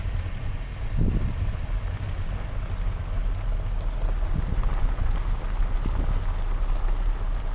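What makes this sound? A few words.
wind noise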